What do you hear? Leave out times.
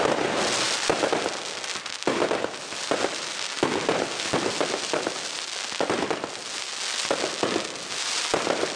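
Aerial fireworks display: a dense, unbroken run of bursting shells and crackling reports.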